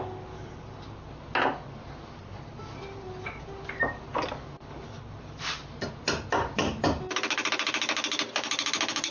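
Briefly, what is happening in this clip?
Wooden mallet striking a chisel into a hardwood block: repeated sharp knocks in quick clusters, over a steady low hum.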